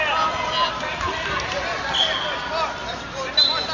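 Crowd of spectators and coaches at a wrestling tournament talking and calling out over one another, with two brief high whistle-like tones, one about halfway through and one near the end.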